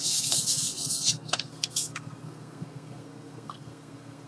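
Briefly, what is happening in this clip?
Cardboard LP album jacket handled and turned over in the hands.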